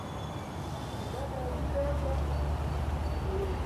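Busy city street traffic: a motor vehicle's engine rumble builds up about one and a half seconds in and holds, over the general street noise, with a few short low tones on top.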